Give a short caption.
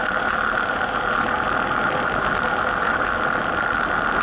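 Steady, muffled running noise of a vehicle travelling along a paved road, with scattered short clicks and knocks throughout.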